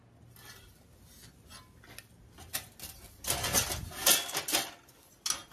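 A metal square and small tools being picked up, set down and slid on steel tubing and a steel welding table: light metallic clinks and scrapes, thickest in a cluster about three and a half seconds in, with one more clink near the end.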